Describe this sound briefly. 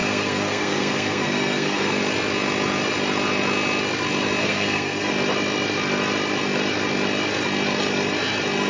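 Electric bench buffing motor running steadily with an even hum and whine, its buffing wheel polishing a plastic car headlight pressed against it.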